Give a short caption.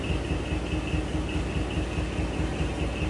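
An engine idling steadily, with a low even throb, a fast regular pulse and a constant faint whine.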